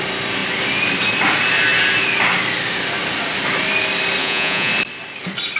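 Metal-fabrication shop machinery running: a steady hum under a constant rush of noise, with a whine that rises and falls a few times. Two knocks come near the middle, and much of the noise cuts off suddenly about five seconds in.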